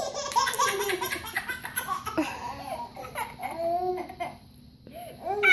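Baby laughing and giggling in repeated bursts, with a short pause about four and a half seconds in.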